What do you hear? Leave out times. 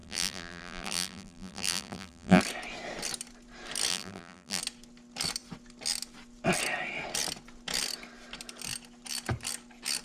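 Hand socket ratchet clicking in short, irregular runs of strokes as it is worked back and forth, loosening a spark plug.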